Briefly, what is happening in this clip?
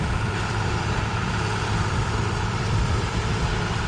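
Farm tractor diesel engine running steadily while working a trailed forage harvester that picks up, chops and blows grass into a trailer. The engine note shifts a few times.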